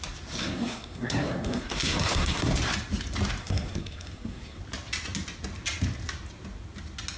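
Two dogs playing tug of war: claws clicking and scrabbling on a vinyl floor, with a louder stretch of growling from about one to three seconds in.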